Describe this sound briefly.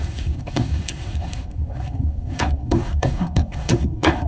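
Sharp metallic clicks and ticks, about a dozen at uneven spacing, as a hand tool works a screw into the oil seal on a Honda motorcycle engine's side cover.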